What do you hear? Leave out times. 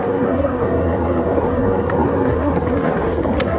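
Steady cabin noise of a car being driven.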